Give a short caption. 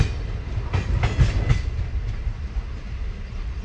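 Steel wheels of passing passenger coaches clacking over rail joints in quick, irregular clicks over a low rumble.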